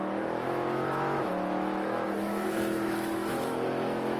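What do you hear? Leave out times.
Mercedes-Benz SLS AMG's 6.2-litre V8 with an Akrapovič exhaust, heard from inside the cabin, accelerating hard onto the track.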